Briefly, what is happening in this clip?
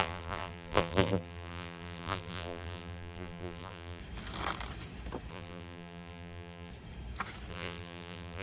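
Glossy printed paper being handled: a folded poster and a booklet flexed, slid and laid on a table, giving scattered rustles and crackles.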